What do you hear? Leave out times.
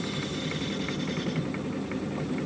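Myford ML7 lathe running with a steady hum and a light regular ticking while a brass piston is parted off.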